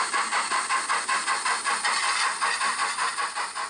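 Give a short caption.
Sound-fitted model 0-4-0 saddle tank steam locomotive Invincible.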